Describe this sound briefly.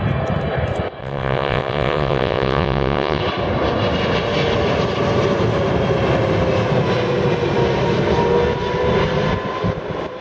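Boeing 777-300ER's GE90-115B turbofans on approach, passing low overhead with the gear down.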